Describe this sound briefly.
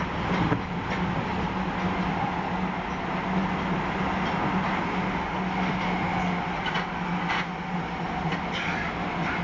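Osaka Metro 31-series subway train running between stations, heard from on board: a steady hum from the drive with wheels clicking over rail joints now and then.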